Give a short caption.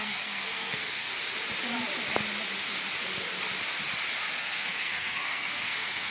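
Steady rushing hiss of a waterfall.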